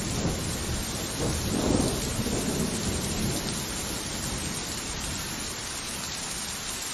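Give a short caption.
Steady rain with rolling thunder: a series of low rumbles that swell and fade.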